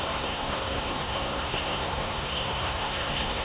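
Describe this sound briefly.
A steady faint hiss.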